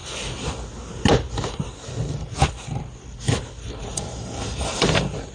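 A few sharp clicks and ticks from a flexible-shaft nut driver with an 8 mm socket working a small screw on the blower motor resistor's plastic housing. The loudest click comes about a second in.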